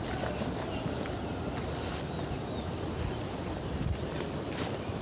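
Insects give a steady, high, pulsing trill. Footsteps on the trail come in as soft thumps about twice a second near the end.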